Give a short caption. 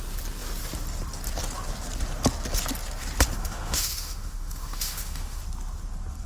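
Low, steady wind rumble on the microphone, with scattered light knocks and clicks from handling among dry reeds.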